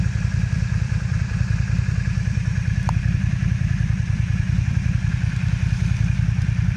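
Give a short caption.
ATV engine running steadily at low revs.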